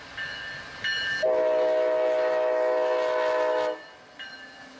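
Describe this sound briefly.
Union Pacific diesel locomotive horn sounding several notes at once.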